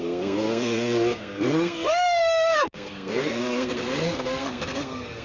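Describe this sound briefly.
Motocross dirt bike engine running under changing throttle, its pitch rising and falling.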